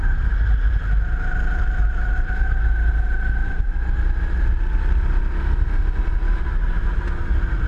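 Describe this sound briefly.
Go-kart engine running flat out, its pitch rising and falling as the kart speeds up and slows through the laps, under a heavy low rumble of wind on the onboard microphone.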